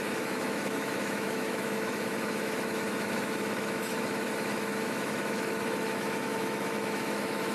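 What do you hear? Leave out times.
Zetor 7211 tractor's four-cylinder diesel engine running steadily under load while pulling a four-furrow plough, heard from inside the cab as an even drone.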